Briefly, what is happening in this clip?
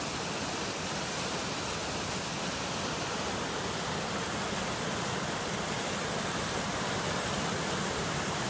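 Steady rush of a creek in full flood, muddy floodwater churning fast.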